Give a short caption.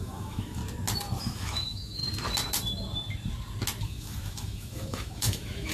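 Fresh bottle gourd leaves being handled.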